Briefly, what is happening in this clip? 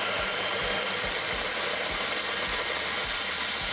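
Kalita Nice Cut Mill electric coffee grinder grinding a 15 g dose of coffee beans.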